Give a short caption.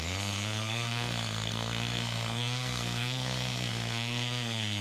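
Chainsaw cutting through a dead beech log.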